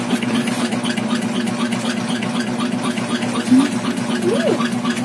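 Steady low hum of a small motor with a fast, even pulse, and a short chirp that rises and falls in pitch a little after four and a half seconds in.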